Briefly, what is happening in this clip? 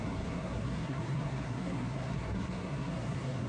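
Steady mechanical hum of an ice bath's chiller unit running.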